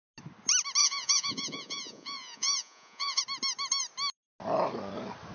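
Rubber squeaky dog toy squeezed by hand in quick runs, each squeak a short rise-and-fall whistle, several a second. The squeaks stop near the end and a rougher, noisier sound follows.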